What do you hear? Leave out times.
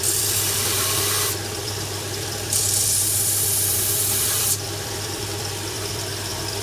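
Belt sander running, with the linings of motorcycle drum-brake shoes pressed against the belt in four passes that each bring in a hissing grinding noise.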